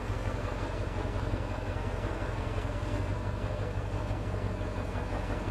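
Ford pickup truck's engine idling with a steady low hum as the truck is slowly backed into a parking space.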